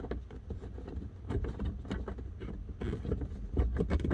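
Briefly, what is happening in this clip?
Scattered small clicks and scrapes of fingers backing out and turning a screw in a dash speaker's plastic mount, over a low rumble.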